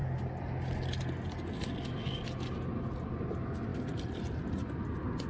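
Motor vehicle traffic going by: a low engine hum that fades out about a second in, over a steady rush of noise with scattered light clicks.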